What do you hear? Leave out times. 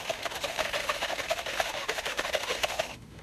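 A short rush of water from a garden hose into a small container.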